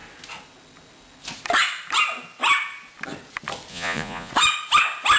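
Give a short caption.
A dog barking over and over in quick bursts, pausing briefly a few times, while playing at a hamster.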